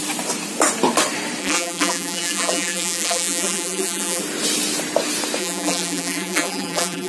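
Onion-tomato masala with ground onion, ginger and garlic paste sizzling in a kadai as a slotted metal spatula stirs it, with irregular clinks and scrapes of the spatula against the pan over the steady sizzle.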